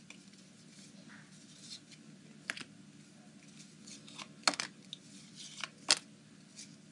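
A few sharp clicks and light crinkles over a steady low hum; the loudest snaps come about four and a half seconds in and again about a second and a half later.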